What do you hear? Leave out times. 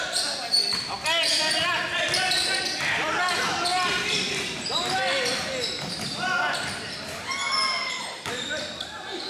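Live basketball game in a gym: a basketball bouncing on the hardwood court amid players' and spectators' shouts and chatter, echoing in the large hall.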